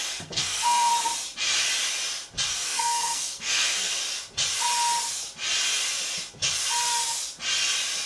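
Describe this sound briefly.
Hand air pump inflating a large inflatable flamingo float.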